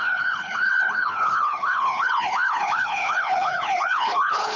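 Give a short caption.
Several emergency vehicle sirens sounding over each other as parade vehicles pass.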